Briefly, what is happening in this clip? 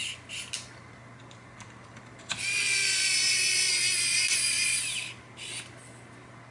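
Electric precision screwdriver running in short bursts with a high whine as it drives small screws into the drone frame.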